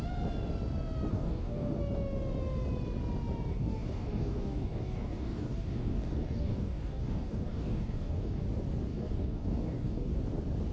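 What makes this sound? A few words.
siren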